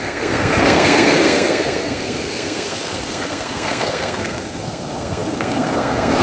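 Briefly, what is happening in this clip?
Small sea waves breaking and washing up a sand beach, in swells.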